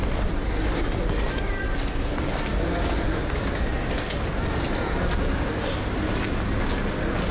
Chapter XLI of Ascolto il tuo cuore, città. I listen to your heart, city
Saturday April 11th 2020. Short walk to Tabaccheria to buy stamp and send a paper mail to France, San Salvario district Turin, thirty two days after emergency disposition due to the epidemic of COVID19.
Start at 5:46 p.m. end at 6:00 p.m. duration of recording 14’08”
The entire path is associated with a synchronized GPS track recorded in the (kmz, kml, gpx) files downloadable here: